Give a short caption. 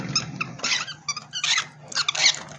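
Baby birds cheeping while begging for food: many short, high-pitched calls in quick succession.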